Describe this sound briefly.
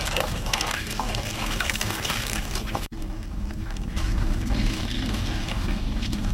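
A kayak under way.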